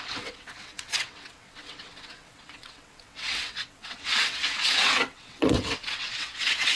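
Cardboard packaging rubbing and scraping in short bursts as a T5 fluorescent grow-light tube is slid out of its cardboard sleeve, with one sharp knock about five and a half seconds in.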